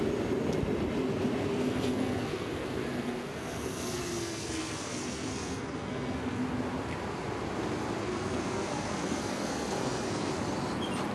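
A train passing close by: the steady running noise of wheels on rails, with squealing tones and a high-pitched squeal from about three and a half to five and a half seconds in.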